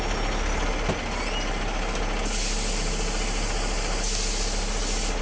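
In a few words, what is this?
semi-truck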